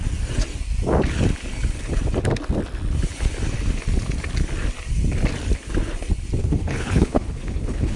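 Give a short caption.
Wind buffeting the microphone while a mountain bike rolls fast down a dirt trail, with tyre noise and irregular clatter and knocks from the bike over bumps and wooden ramps.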